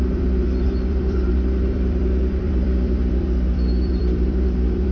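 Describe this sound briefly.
Crawler bulldozer's diesel engine running steadily under load as the blade cuts and pushes soil, heard close from the operator's seat.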